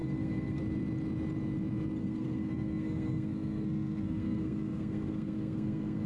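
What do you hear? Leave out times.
Boeing 767-300's twin turbofan engines heard from inside the cabin.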